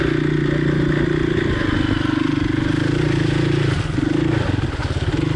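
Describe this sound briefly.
Dirt bike engine running under throttle over rough, rutted ground, its revs rising and falling as the rider works the throttle.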